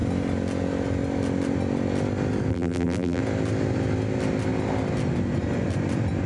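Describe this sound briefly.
Small motor scooter engine running under way with a rush of wind and road noise.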